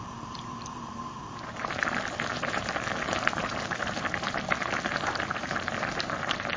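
Beef soup boiling hard in an earthenware ttukbaegi pot, with dense bubbling and popping. The bubbling starts suddenly about one and a half seconds in, after a quieter steady hiss.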